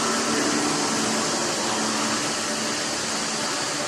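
Steady hiss of background room noise with a faint low hum underneath.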